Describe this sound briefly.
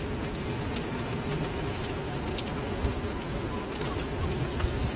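Steady rain falling into puddles on paving stones: an even wash.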